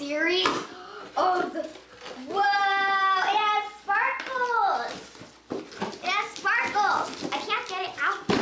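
A young girl's high-pitched voice, excited talking and drawn-out exclamations, with a few short knocks from the cardboard shipping box she is opening.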